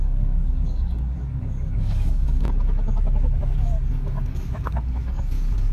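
Steady low outdoor rumble, with scattered clicks and a few short, high animal-like calls from about two seconds in.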